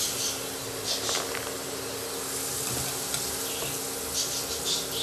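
Potato cubes deep-frying in hot sunflower oil: a steady sizzle with crackling spurts that come and go.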